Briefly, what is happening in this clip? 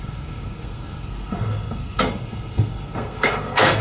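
A series of sharp knocks and clatters.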